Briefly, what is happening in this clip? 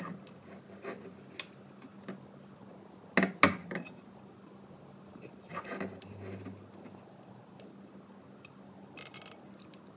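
Kitchen sounds.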